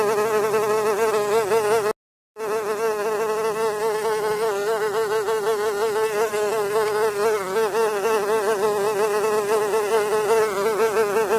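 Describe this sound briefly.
A fly buzzing.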